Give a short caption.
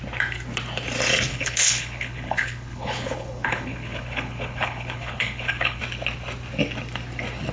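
Close-miked chewing and wet mouth sounds of someone eating a sauce-soaked deshelled seafood boil, with many short smacks and clicks.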